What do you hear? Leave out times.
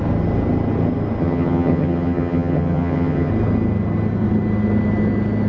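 Helicopter's engine and rotors heard from inside the cabin: a steady, loud drone with an even low hum as the helicopter comes down onto the landing pad.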